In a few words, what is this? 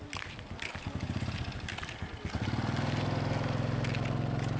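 motorcycle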